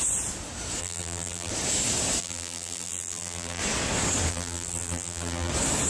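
Norfolk Southern double-stack intermodal freight train passing close by: a steady rumble and rush of its wheels and container cars rolling on the rails.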